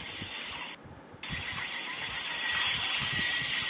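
Several car alarms sounding at once, high steady and warbling tones layered together over wind and handling noise on the microphone. The high tones cut out for about half a second about a second in.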